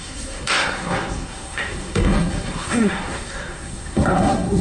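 Tools being handled in a garage: a string of knocks and clunks. The heaviest is a deep thump about two seconds in, and the last, about four seconds in, has a short ring.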